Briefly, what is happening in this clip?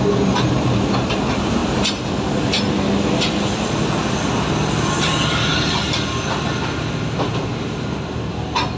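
A passenger train passing at close range on a station track.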